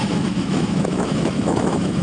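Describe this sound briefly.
Steam-hauled train pulling away and running on, a steady rumble of wheels and rushing air heard through an open carriage window.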